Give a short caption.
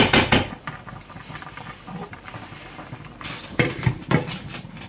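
Kitchen clatter from a pot of tomatoes cooking down: low background noise broken by a few knocks.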